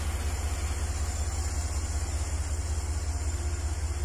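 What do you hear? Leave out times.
Diesel engine of an Amtrak P32AC-DM locomotive running steadily while stopped at a platform: a heavy, unbroken low drone with a steady hum over it.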